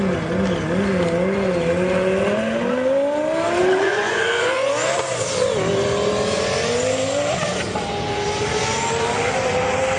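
Twin-turbo Lamborghini Gallardo V10 held at revs on the start line with its pitch wavering. About two and a half seconds in it launches and accelerates hard, the engine note climbing through the gears with upshifts near the middle and again a couple of seconds later.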